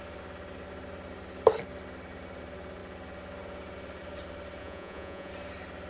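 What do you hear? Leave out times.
A steady low mechanical hum, with a few light clicks and taps from a squeezed plastic glue bottle being handled.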